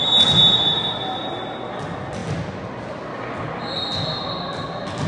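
Referee's whistle blown twice in a gym: a long, loud blast just after the start and a shorter, fainter one about three and a half seconds in. Several dull thuds of a ball bounced on the hardwood floor come between them.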